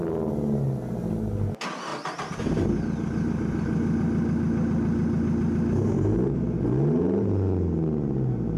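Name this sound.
truck exhaust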